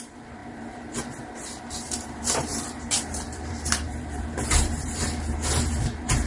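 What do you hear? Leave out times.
Hands rubbing and pressing new wallpaper seam tape down onto an RV interior wall panel: soft rubbing and handling noise with scattered light taps, a few sharper ones, over a faint steady hum.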